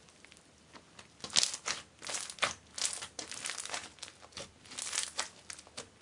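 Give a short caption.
Thick glittery slime studded with small beads being squeezed, kneaded and stretched by hand, giving rapid runs of short crackles and pops.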